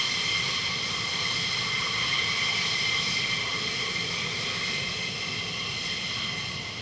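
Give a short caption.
F-16 Fighting Falcon jet engines taxiing, with a steady high turbine whine over a low rumble.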